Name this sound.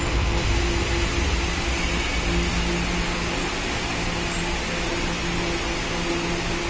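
subway train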